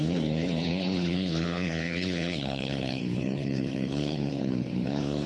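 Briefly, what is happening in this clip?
Motocross dirt bikes running hard around a dirt track, their engine pitch climbing and dropping again and again as they accelerate and shift, with more than one bike heard at once at times.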